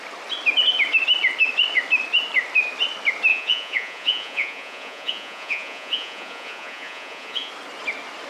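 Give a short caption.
A stream flowing steadily.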